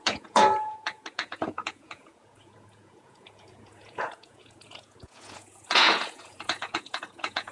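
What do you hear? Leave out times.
Wooden spatula stirring thick, simmering tomato sauce in a steel pan: a run of irregular wet clicks, scrapes and plops, with a few knocks that ring briefly off the pan.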